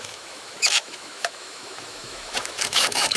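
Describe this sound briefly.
A hand saw cutting through wood in four bouts of quick back-and-forth strokes, with short pauses between them.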